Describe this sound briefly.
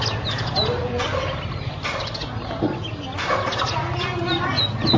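A group of domestic ducklings peeping in short, high chirps while they peck at feed, with scattered sharp clicks of beaks against the feed bowl.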